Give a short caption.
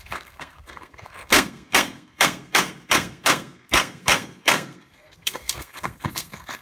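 Rapid handgun fire during a USPSA Production stage run: sharp pistol shots in fast strings, mostly pairs, broken by short pauses while the shooter moves.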